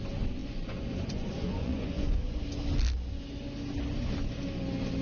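Kobelco SK200 excavator's diesel engine running steadily under hydraulic load while the bucket empties dirt and rocks into a dump truck bed, with a sharp knock about two and a half seconds in.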